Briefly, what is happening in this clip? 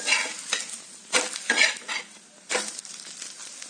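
Rice and chana dal batter pancake sizzling steadily on a hot tawa.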